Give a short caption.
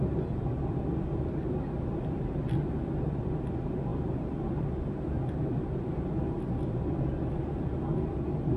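Airliner cabin noise at cruise, heard inside the cabin: a steady, even low rumble and rush of engine and airflow noise.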